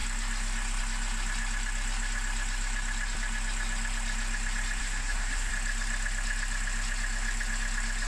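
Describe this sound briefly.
BMC 2.2 four-cylinder marine diesel engine idling steadily, heard close up.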